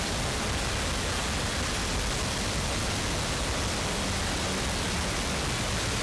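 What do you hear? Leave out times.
Harsh noise wall: a loud, unbroken wall of static-like noise filling the whole range from deep rumble to high hiss, churning but never changing in level.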